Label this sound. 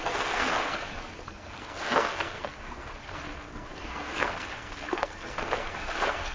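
sea waves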